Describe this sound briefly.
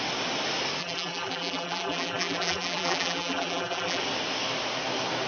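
Bubble-water filling and capping machine running: a steady mechanical whir with a few held tones.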